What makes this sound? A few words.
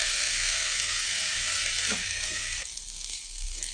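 frying food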